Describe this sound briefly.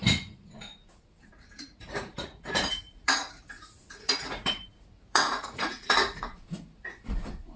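Hard objects clinking and clattering as they are rummaged through and shifted about in a wooden crate.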